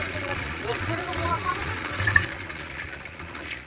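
An engine running steadily with a low, evenly pulsing rumble, with indistinct voices over it; the sound cuts off suddenly near the end.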